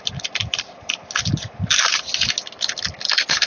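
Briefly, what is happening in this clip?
Football trading-card pack torn open by hand: the wrapper crinkling and tearing in uneven clusters of sharp crackles and clicks, with the cards being handled and flicked against each other.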